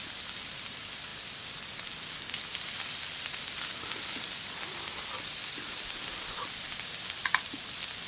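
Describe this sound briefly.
Beef intestines (gopchang) sizzling on a tabletop grill: a steady high hiss with scattered pops and clicks throughout.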